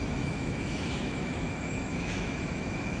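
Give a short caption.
Moscow metro train of the Moskva type pulling into the station and braking to a stop, its rumble slowly fading.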